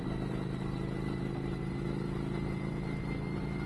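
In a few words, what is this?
motorcycle engine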